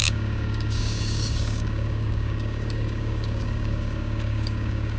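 Boat motor running steadily at trolling speed: a low, even hum with scattered light clicks.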